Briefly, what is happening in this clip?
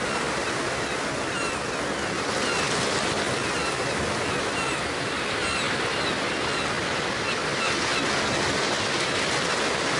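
A steady rushing, hiss-like noise, part of an electroacoustic soundtrack.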